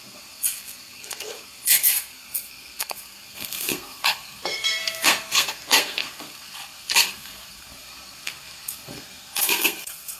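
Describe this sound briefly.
Spoons clinking and scraping against metal plates and trays as people eat, in irregular strokes.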